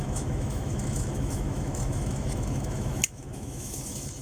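Paper inserts and a cardboard phone box being handled, with faint light rustles and taps over a steady low hum. About three seconds in there is a sharp click and the hum drops away, leaving it quieter.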